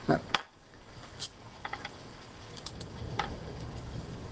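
Light metallic clicks and taps of small screws, a screwdriver and reel parts being handled on a workbench, about half a dozen sharp ones roughly a second apart, over a low steady hum.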